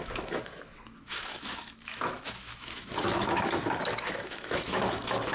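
Clear plastic packaging bag crinkling and rustling as it is handled, in uneven bursts that get louder about halfway through.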